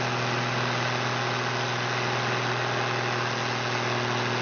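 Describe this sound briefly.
Case IH farm tractor's diesel engine idling steadily.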